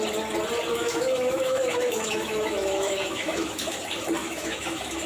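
Aquarium water running and trickling steadily, with a wavering tone underneath.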